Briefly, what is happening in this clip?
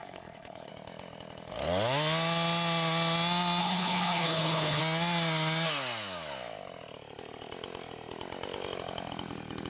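Husqvarna 445 two-stroke chainsaw idling.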